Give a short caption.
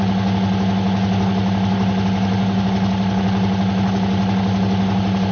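Front-loading washing machine spinning its drum fast.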